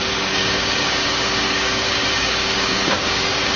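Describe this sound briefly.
Guild International MEL laser coil-joining welder running, a steady industrial hiss and hum throughout.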